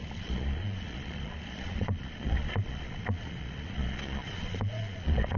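Small motorboat under way on choppy sea: its engine runs with a steady low drone while the hull slaps against the waves in about six sharp knocks, over a rush of wind and water.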